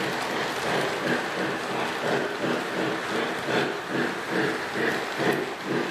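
Electric model train running close past on its track: a steady rattle of wheels and cars on the rails, with a faint hum under it.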